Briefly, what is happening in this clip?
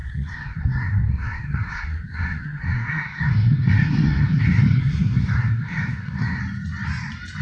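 Birds calling over and over.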